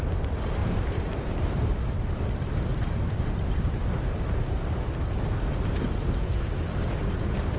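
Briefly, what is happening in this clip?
Steady wind noise on the microphone over the rumble of a wheeled dog-mushing rig rolling along a dirt road behind a running dog team.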